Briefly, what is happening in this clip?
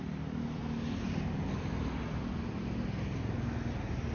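Road traffic.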